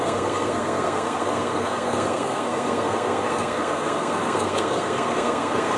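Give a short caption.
Horizontal metal-cutting band saw running steadily as its blade cuts through a 7/8-inch Delrin plastic rod.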